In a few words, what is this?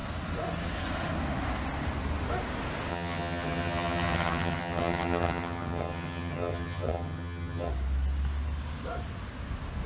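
dog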